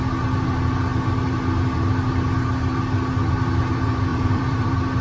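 A steady machine hum with a low rumble and a few constant tones, unchanging throughout.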